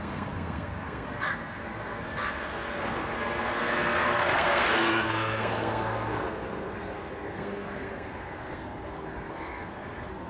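Outdoor road traffic noise, with a vehicle passing that rises and fades about halfway through. A few short bird calls sound now and then, one near the end.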